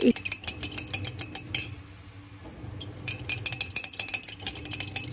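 A metal utensil beating a raw egg in a mug, clinking rapidly against its sides. The beating pauses about two seconds in and starts again about a second later.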